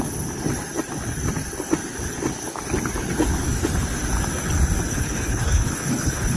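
A portable gas camping stove running under a pot of simmering broth: a steady low rumble with scattered small pops and ticks.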